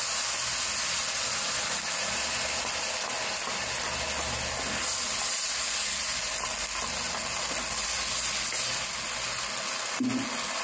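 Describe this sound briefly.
Tomato-based sweet-and-spicy sauce sizzling in a hot wok over a little oil and being stirred with a wooden spatula as it cooks down to thicken; the sizzle slowly eases.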